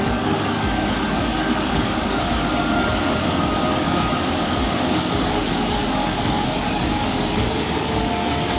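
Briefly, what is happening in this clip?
Waterfall rapids: river water rushing steadily over and between sandstone rock ledges.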